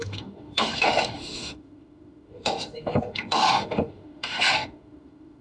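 A utensil knocking and scraping in a metal stockpot in four short bursts while ingredients go into the pot.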